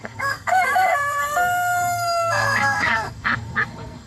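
About a second in, a rooster crows once, a call of about two and a half seconds that settles into a long held note. Ducks quack a few short times after it.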